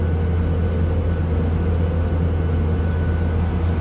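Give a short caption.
Steady cabin noise of a Boeing 737-800 in flight: the drone of its CFM56 engines and airflow past the fuselage, with a strong low hum.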